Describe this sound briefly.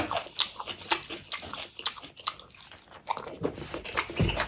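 A person chewing a mouthful of rice and raw green chilli close to the microphone.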